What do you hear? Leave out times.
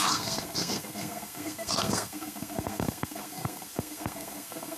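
Teknic ClearPath DC servo motor under load, holding its position against a hand pushing the ball-screw carriage.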